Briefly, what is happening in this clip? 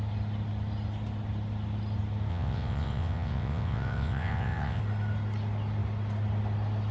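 A steady low mechanical hum, like a motor or engine running without change, with a few faint bird chirps over it.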